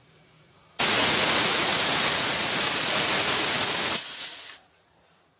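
Pressure cooker whistle: steam blasts out from under the weight valve in a loud hiss that starts suddenly about a second in, holds for about three seconds and dies away. It is the sign that the cooker has come up to pressure with the dal boiling inside.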